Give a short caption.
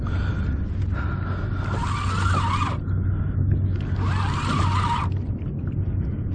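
Fishing reel's drag screaming as a hooked fish pulls line off in runs. There are three stretches of wavering whine.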